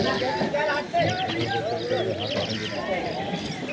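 Outdoor background of distant voices mixed with many short bird calls and quick runs of chirps.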